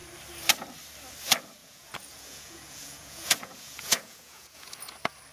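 Sheaves of rice stalks beaten against a wooden threshing table by hand, about six sharp whacks at irregular intervals, knocking the grains loose from the stalks.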